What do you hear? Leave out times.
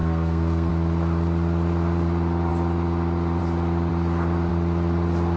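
Mazda MX-5's inline-four engine through its stock exhaust.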